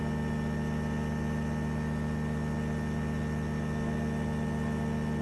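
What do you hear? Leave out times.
Rotax 503 two-stroke twin-cylinder engine and pusher propeller of a Quad City Challenger II ultralight running steadily at constant power, heard from inside the cockpit.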